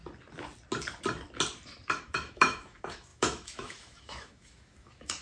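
Two people eating curry rice with spoons from ceramic bowls: a run of short wet clicks and taps from chewing, lip smacks and spoons touching the bowls, thinning out near the end.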